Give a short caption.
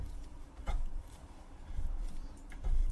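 Hand screwdriver driving a small screw into a bracket on a metal 3D-printer frame: faint clicks and knocks of the metal parts being handled.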